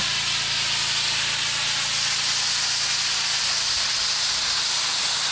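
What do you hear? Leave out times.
Pressure washer engine running steadily under the hiss of a high-pressure water jet blasting a concrete sidewalk edge.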